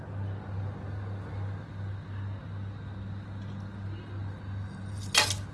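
Whole spices tipped from a plate into oil in a kadhai: one short, sharp noise about five seconds in, over a steady low hum and faint hiss.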